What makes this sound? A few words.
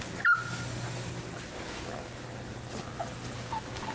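puppy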